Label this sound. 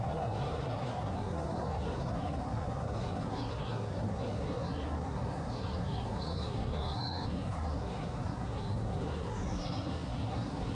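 bird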